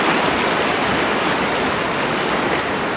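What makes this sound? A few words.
river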